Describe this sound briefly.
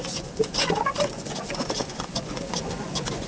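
Scissors snipping into a cardboard cigarette pack, with the paper and foil of the pack crinkling as it is handled: scattered faint snips and crackles.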